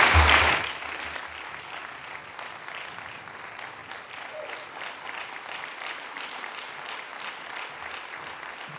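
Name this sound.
applause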